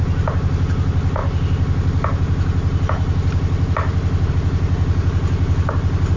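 Staresso SP200 hand-pumped espresso maker clicking with each plunger stroke, about once a second, as it is pumped to push water through the coffee until the pressure gives out. Under it runs a steady low motor-like hum with a fast even pulse.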